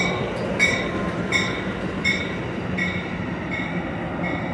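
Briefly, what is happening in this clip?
A bilevel push-pull passenger train, cab car leading, comes into the station and passes.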